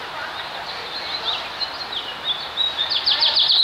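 Small birds chirping and twittering high over a steady background hiss, the chirps growing busier and ending in a quick run of about ten short notes near the end.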